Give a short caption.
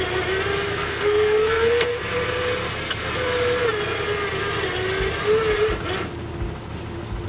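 Woodland Mills portable band sawmill's gasoline engine running steadily.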